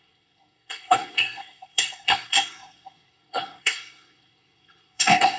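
Metal measuring spoon stirring sugar water in a glass measuring cup, clinking against the glass in four short bursts with a brief ring, quiet in between.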